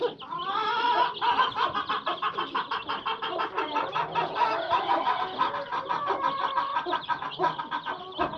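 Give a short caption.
A brood of two-week-old heera aseel chicks peeping continuously while a mother hen clucks among them.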